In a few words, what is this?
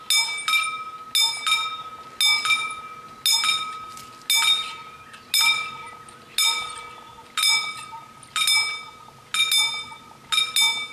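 crossing bell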